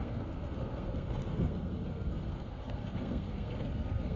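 A pack of classic motocross bikes' engines running together as they ride round the track, with wind buffeting the microphone.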